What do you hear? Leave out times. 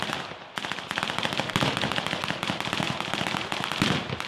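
Italian firework batteria: chains of firecrackers going off in a dense, rapid, unbroken barrage of sharp bangs like machine-gun fire. It starts suddenly, and a heavier, deeper blast comes just before it cuts off.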